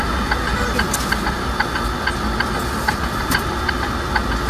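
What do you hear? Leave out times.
Inside a city bus: its engine running with a steady low hum under the road noise as the bus drives along.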